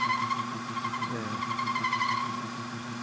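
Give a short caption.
Taig lathe spindle running at about 815 RPM while a Crobalt toolbit cuts 304 stainless steel.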